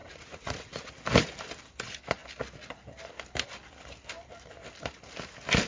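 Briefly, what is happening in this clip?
Dried palm-leaf strips crackling and rustling in irregular sharp snaps as they are bent, pulled and tucked down through a palm weave by hand.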